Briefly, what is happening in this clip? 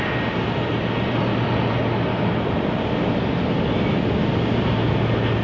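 Jet airliner engines running: a steady, loud rumble and hiss with faint whines that slide slowly in pitch.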